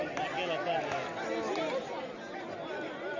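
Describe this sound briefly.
Crowd of spectators chattering, many voices talking over one another at once.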